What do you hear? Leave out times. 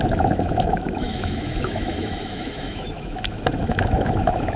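A scuba diver's regulator breathing, heard underwater through the camera housing.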